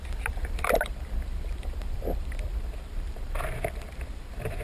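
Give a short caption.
Underwater sound through a camera's waterproof housing.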